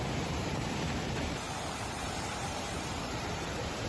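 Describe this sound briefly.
Muddy flash-flood torrent rushing through a washed-out road crossing, a steady loud rush of churning water.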